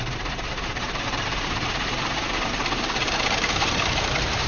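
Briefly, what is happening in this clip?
Automatic car wash heard from inside the car.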